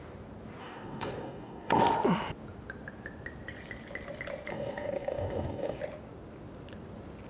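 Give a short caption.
A corkscrew drawing the cork from a wine bottle: a few light clicks.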